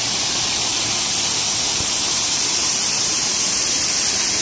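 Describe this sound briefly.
Garden waterfall splashing into a pond: a steady rushing hiss that grows gradually louder, with a few faint ticks.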